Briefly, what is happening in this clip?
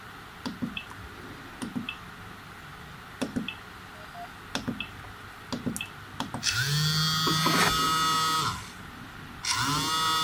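Siemens SF65 flip phone vibrating against a desk.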